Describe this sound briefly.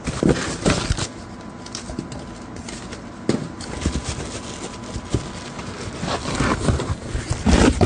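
Cardboard packaging and plastic wrap being handled as a subwoofer is unpacked: irregular rustling and crinkling with scattered sharp knocks.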